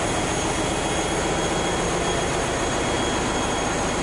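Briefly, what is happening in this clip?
Loud, steady machinery noise of a container ship's engine room, dominated by the diesel generator engines running, with a few thin, steady high whines over it.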